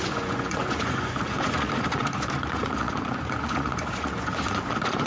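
Bicycle riding along a rough dirt towpath: the tyres rolling with irregular knocks and rattles from the bumps, over a steady high whine.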